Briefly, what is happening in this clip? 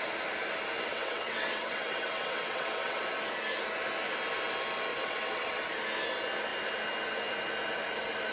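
Electric heat gun blowing steadily, an even rush of air with a faint motor hum.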